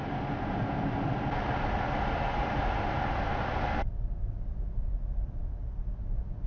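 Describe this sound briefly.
Mercedes-Benz S-Class plug-in hybrid driving.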